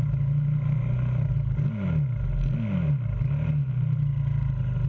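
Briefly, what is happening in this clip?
Close-up running of a 125cc supermoto pit bike's single-cylinder four-stroke engine at low revs.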